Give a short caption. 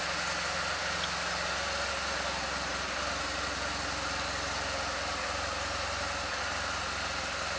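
2006 BMW R 1200 GS's air/oil-cooled boxer twin idling steadily just after being started.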